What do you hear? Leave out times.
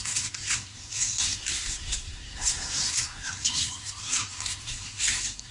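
Strips of coconut palm leaf rustling and crackling against each other as they are threaded and woven by hand into a hat brim, an irregular run of crisp, scratchy rustles, over a low steady hum.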